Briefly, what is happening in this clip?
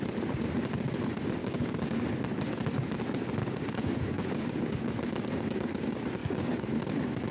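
Fireworks display: aerial shells and ground fountains going off in a dense, unbroken run of bangs and crackling.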